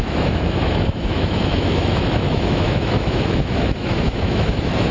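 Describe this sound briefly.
Steady wind rushing over the microphone of a camera on a moving motorcycle, drowning out the engine and tyres, with a few brief dips.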